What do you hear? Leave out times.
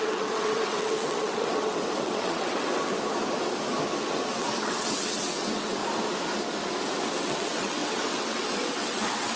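Keihan electric train running loudly past the platform.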